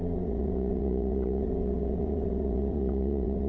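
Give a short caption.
Engine of a ridden off-road vehicle running at a steady speed.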